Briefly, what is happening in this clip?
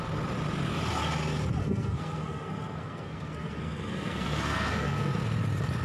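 Wind rushing over the microphone of a camera on a moving bicycle, a low rumble that rises and falls, with road traffic and motorbikes passing now and then.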